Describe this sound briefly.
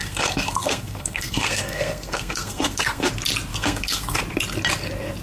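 Close-up eating sounds: chewing, wet mouth sounds and crunching of spicy braised monkfish with bean sprouts, with light clicks of chopsticks and dishes.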